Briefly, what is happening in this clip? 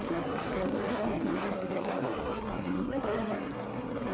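Twin General Electric F404 turbofans of a Spanish Air Force F/A-18 Hornet running at high power as the jet climbs nose-high. The jet roar.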